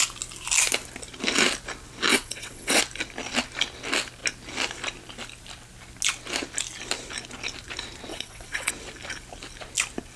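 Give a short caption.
Close-miked crunching of crisp chips being bitten and chewed.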